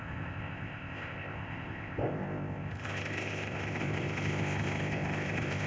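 A steady low engine-like drone, growing louder about two and a half seconds in.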